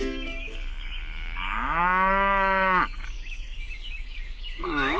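A cow mooing: one long moo, about a second and a half, that rises in pitch, holds, and cuts off suddenly.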